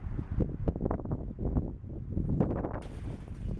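Wind noise on the microphone, with irregular knocks and scrapes from an upended hot tub being shifted on a spa slider, including a hissy scrape about two and a half seconds in.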